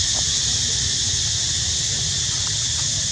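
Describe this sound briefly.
A steady, high-pitched insect chorus, an even drone that never lets up, over a low outdoor rumble.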